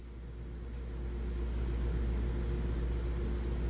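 Steady low rumble with a faint steady hum, growing a little louder over the first two seconds.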